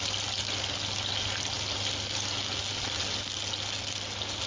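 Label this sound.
deep frying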